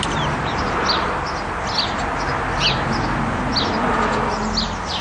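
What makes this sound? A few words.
air rifle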